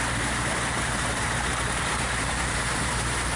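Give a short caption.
Muddy floodwater rushing and churning through a freshly cut earthen drainage channel dug to let the flood out, a steady, unbroken rush.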